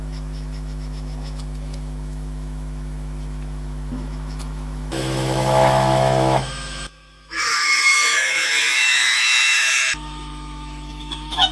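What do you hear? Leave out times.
A steady low hum.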